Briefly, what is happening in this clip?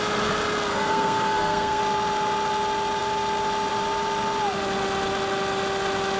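Brushless electric motor and propeller of an AXN Floater Jet RC plane running steadily in flight, a steady whine over wind rush, picked up by the onboard camera.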